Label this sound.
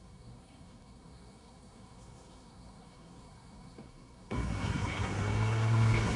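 crow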